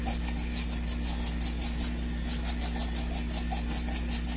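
Small bristle brush sweeping soil off a wild Amanita calyptrata (coccora) mushroom stalk: faint, rapid scratchy strokes, about five a second, with a brief break midway.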